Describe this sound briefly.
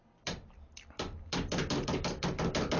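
Eating sounds while shelling mussels by hand: scattered clicks and scrapes of the shells and mouth noises.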